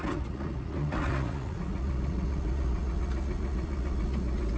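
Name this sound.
tractor engine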